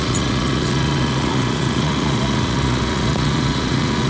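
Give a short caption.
Steady, even drone of an idling engine with a faint regular pulse, unchanging throughout.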